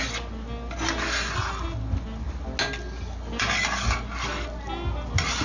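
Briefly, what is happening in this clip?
Spatula stirring and scraping through a thick mushroom cream sauce in a hot cast-iron skillet, with frequent sharp clicks of the spatula on the pan over a light sizzle. A steady low hum runs underneath.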